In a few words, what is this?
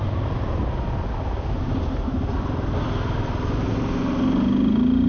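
motorcycle engine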